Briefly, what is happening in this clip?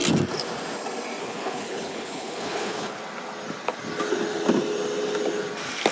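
A steady background hiss, with a few light clicks and knocks of plastic supplement tubs being handled on a kitchen counter.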